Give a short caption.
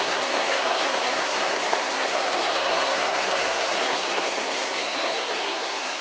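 Autorack freight cars of a CSX train rolling past.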